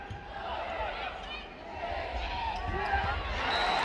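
Volleyball being hit back and forth in a rally on an indoor court, over the noise of a large arena crowd that swells toward the end.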